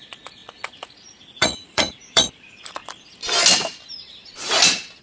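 Three sharp knocks on a wooden door, close together about one and a half seconds in, followed by two short swishing noises.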